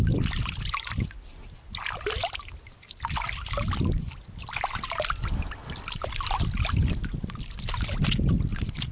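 Water splashing and trickling close by in uneven bursts, louder at the start and again near the end.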